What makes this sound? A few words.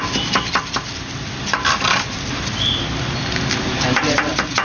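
griddle utensil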